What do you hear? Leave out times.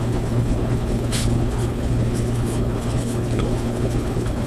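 Pencil writing on paper: faint, short scratching strokes over a steady low hum.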